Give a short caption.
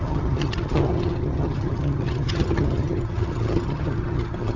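Steady wind rushing over the microphone of a camera riding along on a cyclocross bike, with scattered clicks and rattles from the bike over bumpy ground.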